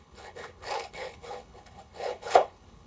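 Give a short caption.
The edge of a small MDF piece being shaved down by hand with a hand tool: a run of about eight short rubbing strokes.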